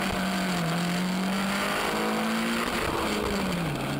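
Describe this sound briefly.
Suzuki Swift GTi 1.3-litre twin-cam four-cylinder engine in a rally sprint car, driven hard: its note climbs and drops many times as the car accelerates and lifts off between corners, with a steady rush of wind and road noise underneath.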